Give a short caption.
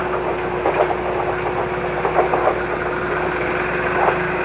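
Electric train running, with scattered sharp clicks over a steady rumble and hum.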